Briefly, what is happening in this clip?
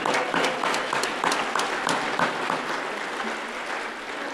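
Audience applauding.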